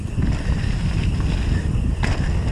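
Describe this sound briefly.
Wind buffeting the microphone of a bike-mounted or rider-worn action camera during a fast mountain-bike descent on a dirt trail, with the tyres rumbling and the bike rattling irregularly over the bumps.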